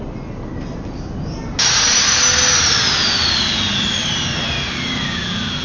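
Low background noise, then about two seconds in a power tool's high motor whine starts abruptly at full speed and winds down, its pitch falling steadily over the next few seconds.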